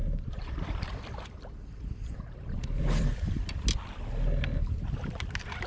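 Gusts of wind buffeting the microphone in a low rumble that swells and fades, over water lapping against a boat hull, with a few light clicks.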